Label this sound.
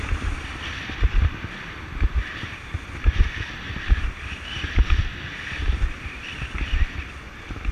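longboard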